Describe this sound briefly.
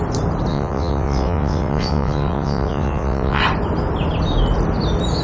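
Small birds singing and chirping, many short calls overlapping all through.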